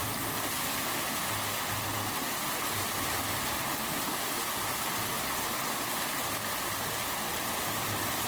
Centrum, Białystok, Polska - fontanna-Ratusz
fontanna przy Ratuszu, Rynek Kościuszki